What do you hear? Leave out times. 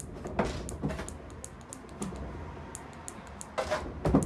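A cat leaping after a light and landing. Its paws strike the sliding doors and the carpet in several dull thumps, among a scatter of small, sharp clicks.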